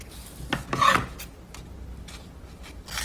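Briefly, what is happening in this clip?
Paper and double-sided tape being handled.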